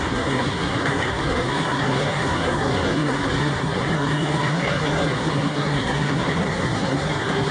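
A World War Two Allis-Chalmers high-speed artillery tractor running steadily as it drives along slowly, heard from inside its cab: a constant low engine hum under a dense mechanical din.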